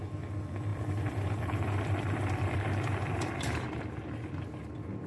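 Chicken adobo's soy-sauce braising liquid simmering over low heat in a nonstick pan, a steady bubbling with a low hum underneath. A single sharp clack of a spatula against the pan comes about three and a half seconds in.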